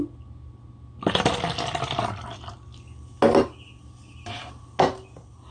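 A brief rustle about a second in, then two sharp clicks, about a second and a half apart, over a faint steady electrical hum.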